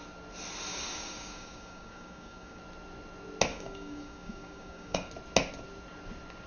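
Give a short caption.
Computer mouse clicks.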